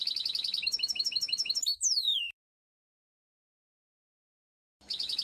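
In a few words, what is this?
goldfinch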